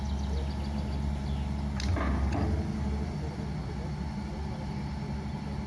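Hyundai long-reach crawler excavator's diesel engine running steadily, with a sharp click and then a short clatter of knocks about one and a half seconds in as the bucket is lowered to the ground.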